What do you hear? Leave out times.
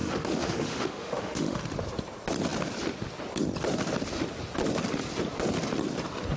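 The Americana consumer firework cake firing shot after shot.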